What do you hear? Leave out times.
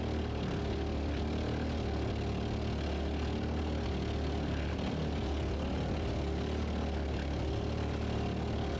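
A small racing outrigger boat's engine running steadily at speed, loud and unbroken, with no change in pitch.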